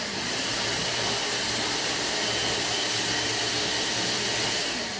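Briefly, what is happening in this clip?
Electric blender or food processor running steadily, grinding fresh garlic and spices into a seasoning paste, with a whirring motor.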